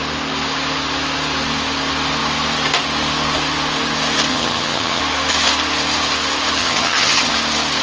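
A steady mechanical hum with an even hiss, with a few light knocks of dishes being set down on the table: a sharp one about two and a half seconds in and a small cluster near the end.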